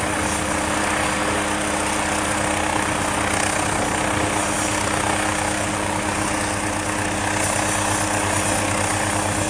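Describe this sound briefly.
MQ-8B Fire Scout unmanned helicopter's turboshaft engine and main rotor running steadily, with a steady hum of several tones.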